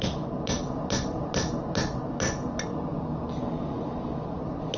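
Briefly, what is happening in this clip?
Hand hammer striking hot steel on an anvil.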